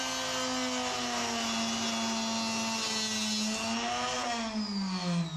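Small electric cutting machine running with a steady whine while cutting the excess weight section off an arrow point, then switched off, its pitch falling steadily as the motor spins down near the end.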